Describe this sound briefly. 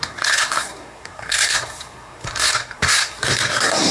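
A crumpled sheet of paper crinkling and rustling as hands press and handle it, in about five short bursts.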